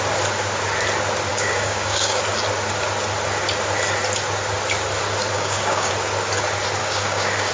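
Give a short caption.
A person eating dal-mixed rice by hand: irregular short, wet clicks of chewing and lip smacking over a steady hiss and low hum.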